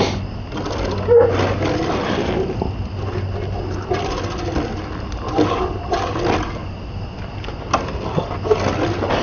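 Die-cast toy cars rolling and being set down on plastic Hot Wheels track: a rattly whir of small wheels in several short runs, with a sharp click about eight seconds in.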